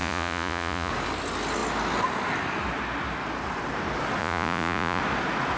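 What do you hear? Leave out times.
Road traffic: cars passing by, a steady rush of tyre and engine noise with a few swells as cars go past.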